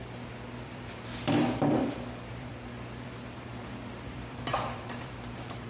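Hands working seasoning into raw fish pieces in a stainless steel bowl: wet handling sounds, with two louder knocks about a second and a half and two seconds in and a few smaller ones near the end, over a low steady hum.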